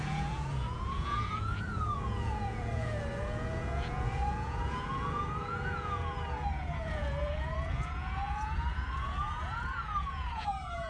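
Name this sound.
siren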